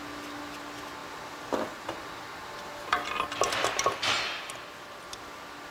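Metal parts clinking and knocking against a Borg Warner 1356 transfer case housing as the shift fork is worked out of it: one knock about a second in, then a quick run of clinks and scrapes with short metallic ringing around three to four seconds in.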